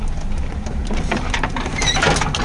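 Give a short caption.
Lada Niva rolling slowly over a rough, muddy mountain track, heard from inside the cabin.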